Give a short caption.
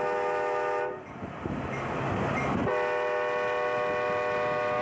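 Amtrak F40PH diesel locomotive's chord air horn blowing the grade-crossing signal, two long blasts, one short, and one long, the warning for a road crossing just ahead. Under it runs the steady rumble of the train and wind noise from pacing it at speed.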